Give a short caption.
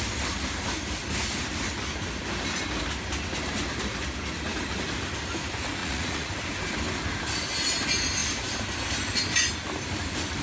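Long freight train of open-top hopper cars rolling by: a steady rumble of steel wheels on rail with clickety-clack over the rail joints.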